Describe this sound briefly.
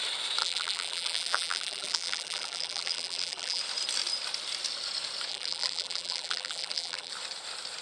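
Catatonk live-steam Shay locomotive model running, a steady hiss of steam with a scatter of light clicks and ticks from its running gear.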